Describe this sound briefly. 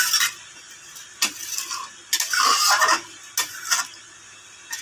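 Steel spatula stirring thin curry gravy in a metal pan: irregular scrapes and clinks of the spatula against the pan.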